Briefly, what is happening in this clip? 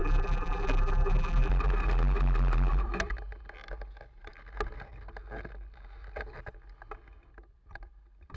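Ducati Monster 1100 EVO's air-cooled L-twin idling loudly.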